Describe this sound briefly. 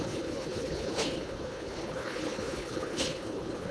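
Mitsubishi CNC laser cutting machine cutting 1.6 mm sheet metal.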